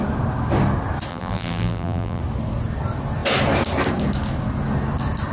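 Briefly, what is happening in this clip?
Small pink plastic toy pieces clicking and tapping as they are handled and fitted together.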